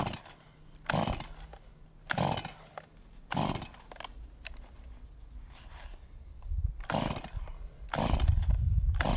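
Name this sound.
chainsaw starter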